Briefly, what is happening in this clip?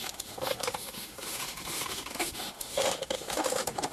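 A hand screwdriver driving 1/4-20 machine screws into the tapped holes of a steel plate: a run of short clicks and metal scrapes as the blade turns in the screw slots.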